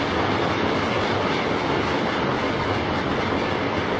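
Audience applause: many people clapping steadily in a dense, even roar of claps.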